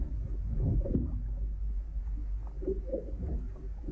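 Muffled underwater sound from a camera under water: a steady low rumble with irregular short gurgles.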